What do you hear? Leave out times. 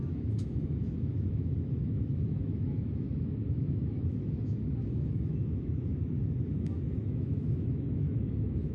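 Steady cabin noise of an easyJet Airbus jet airliner on approach, heard from a window seat: a dense, even low rumble of engines and airflow that holds level throughout.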